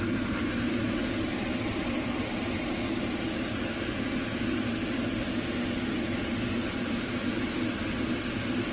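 Steady whooshing hum of a kitchen fan running, even throughout, that cuts off abruptly near the end.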